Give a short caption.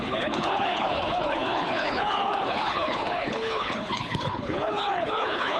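Many voices shouting and calling over one another at a football match: supporters in the stand and players on the pitch during open play.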